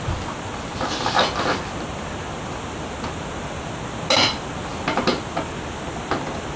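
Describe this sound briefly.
Scattered light clicks and knocks of a plastic motorcycle fairing panel and its small fasteners being handled and fitted.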